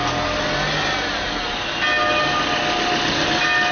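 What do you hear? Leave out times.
Church bells in the tower being struck, each stroke ringing on with several clear tones.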